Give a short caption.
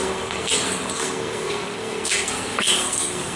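Eating by hand: wet chewing and mouth smacks, with scattered soft clicks as he chews rice.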